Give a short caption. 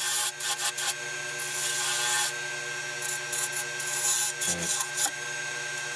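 Wood lathe running with a steady motor hum while a hand-held turning tool cuts into the spinning spalted beech, shaping a lid's finial.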